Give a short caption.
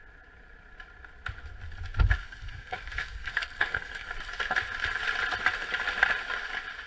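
Chainsaw running throughout while felling trees.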